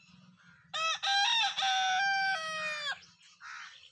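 A rooster crowing once, a call of about two seconds that begins about a second in.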